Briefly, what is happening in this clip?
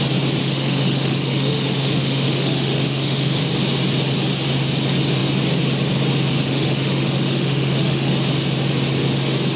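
Helicopter in cruising flight heard from inside the cabin: a loud, steady drone of rotor and engine with a steady high whine above it.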